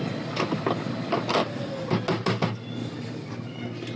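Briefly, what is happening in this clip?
Clicks and light knocks as a plastic taillight assembly is handled and pressed into place against the car's rear body panel during a test fit.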